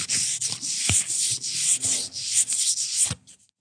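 A paper napkin rubbed over a mouth right against the microphone: rubbing in repeated strokes, several a second, that stops about three and a half seconds in.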